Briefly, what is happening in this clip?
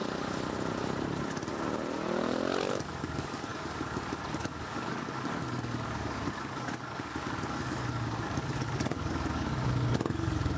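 350cc speedway motorcycle engine running as the bike laps a dirt oval, the engine note rising and falling through the turns.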